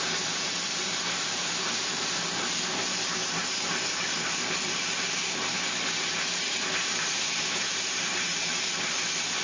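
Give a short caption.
Cutting torch hissing steadily as it cuts through a steel shipping skid.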